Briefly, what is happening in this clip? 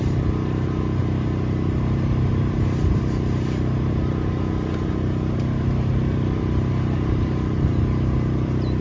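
An engine running steadily at a constant speed, with a few light clicks and scrapes over it.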